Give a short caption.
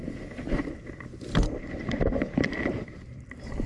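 Scattered knocks and footsteps on a sailboat's deck.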